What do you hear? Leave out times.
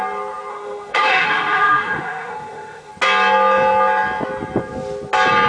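Church bells of the Igreja de Santa Efigênia in Ouro Preto ringing.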